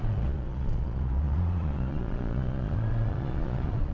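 Classic Mini's engine and road noise heard from inside the small cabin while driving: a steady low drone, with a faint whine rising in pitch about halfway through.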